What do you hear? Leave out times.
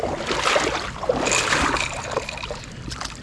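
Water lapping and trickling at the shoreline.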